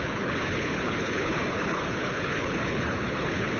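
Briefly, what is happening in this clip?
Steady, loud rush of wind over the microphone of a camera moving along a road, with no clear engine note.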